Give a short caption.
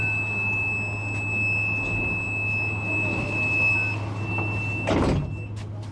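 Tram standing with its steady low electrical hum and a steady high tone.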